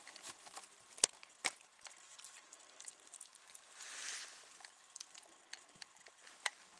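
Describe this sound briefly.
Chinese crested puppies scrambling and playing on the floor: irregular clicks and taps of their feet and claws.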